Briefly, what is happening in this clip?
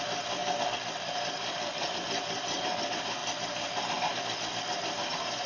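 Bench milling machine running, its face cutter flattening the top of a cast cylinder block as the work feeds slowly under the spindle.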